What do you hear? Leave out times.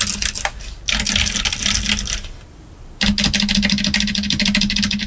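Fast typing on a mechanical keyboard fitted with Outemu Silent Ocean silent linear switches, a muted, dampened keystroke sound with no click.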